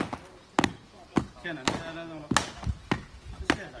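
A flat wooden paddle slapping the face of a rammed-earth wall, about half a dozen irregular dull strikes. The wall is being beaten and patched smooth after its formwork has been taken off.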